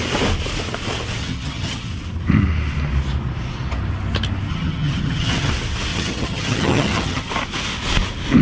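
Plastic trash bags and cardboard rustling and crinkling as gloved hands dig through a dumpster, with wind buffeting the microphone. A few knocks, the loudest a thump near the end.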